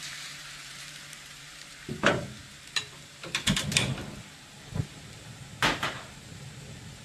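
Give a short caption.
Crepe batter sizzling in a hot frying pan on a gas stove, with scattered sharp clicks and knocks of the pan and utensils.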